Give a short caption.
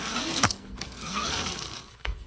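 Rubbing and rustling of a phone as it is carried and jostled by hand.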